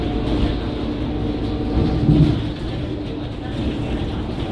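Scania K230UB city bus's diesel engine and drivetrain running under way, heard from inside the cabin as a steady low rumble with a humming tone, with a brief louder surge about halfway through.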